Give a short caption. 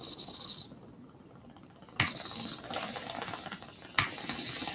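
A lighter held to a bong's bowl.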